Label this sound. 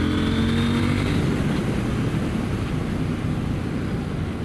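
motorcycle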